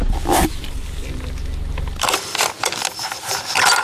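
Low rumble of a car heard from inside the cabin, which cuts off abruptly about two seconds in. Then come a few sharp metallic clicks and clacks from a scoped hunting rifle being handled, with the loudest near the end.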